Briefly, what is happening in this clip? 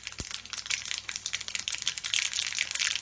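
Mustard seeds crackling and popping in hot oil in a steel kadhai as they splutter during tempering.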